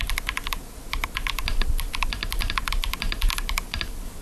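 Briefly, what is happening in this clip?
Fast typing on a custom 60% mechanical keyboard, a KUIH60 aluminium case with KTT Matcha tactile switches, a polycarbonate plate with Poron foam and tall SA-profile double-shot keycaps.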